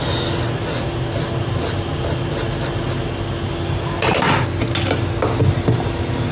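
Brush scrubbing a water-damaged phone circuit board: short scratchy scrapes and clicks start about four seconds in and come again near the end, over a faint steady hum.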